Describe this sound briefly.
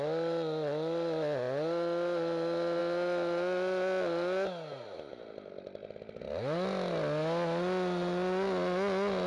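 Holzfforma G366 two-stroke chainsaw, with its top revs raised to match the Stihl MS361 it copies, cutting into a tree trunk at full throttle, its note sagging and recovering under load.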